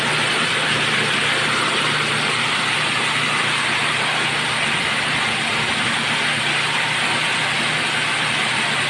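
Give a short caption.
Shin Nong rice milling machine running steadily, a constant low hum under an even rushing noise.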